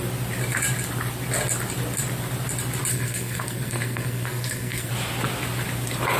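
Toy poodle eating from its bowl: faint chewing and small clicks of food against the bowl, with two louder clatters close together near the end.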